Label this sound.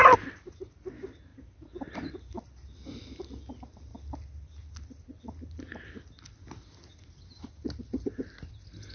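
rooster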